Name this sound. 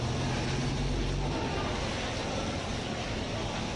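rumble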